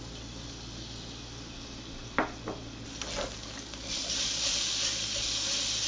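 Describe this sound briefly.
Minced garlic frying in hot olive oil in a stainless steel pot, stirred with a spatula.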